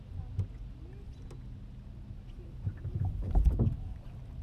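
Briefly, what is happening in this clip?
Small sailing skiff moving slowly through the water: irregular splashing and lapping of water along the hull in several bursts, with a few sharp knocks from wood or gear inside the boat.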